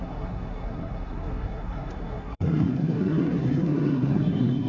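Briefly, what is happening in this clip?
A steady outdoor traffic hum.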